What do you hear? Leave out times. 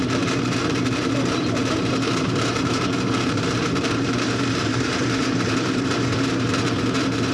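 Drill press running with a steady hum as the bit drills into a small metal block clamped in a vise.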